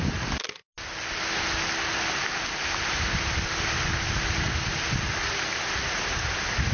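Wind rushing over the camera's microphone as a steady hiss, cutting out completely for a moment about half a second in.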